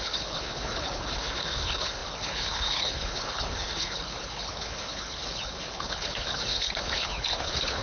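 African wild dogs lapping water: an irregular run of sharp clicks, several a second, starting about three-quarters of the way in, over a faint steady high-pitched background chorus.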